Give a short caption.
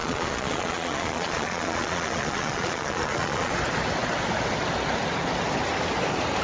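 Waterfall and stream water rushing, a steady, unbroken hiss of falling and flowing water.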